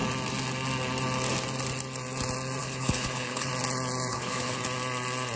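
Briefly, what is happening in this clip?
Wire-fed arc welding by an automatic hydraulic-cylinder rod welding machine: a steady arc crackle over a steady machine hum as it welds the rod end onto the rod.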